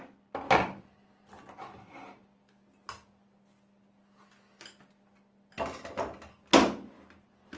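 Sharp plastic clicks and knocks as a hand blender's chopper attachment is put together, the lid set on the bowl and the motor unit pressed on top. Two knocks near the start, scattered clicks, and a busier cluster about five and a half to six and a half seconds in.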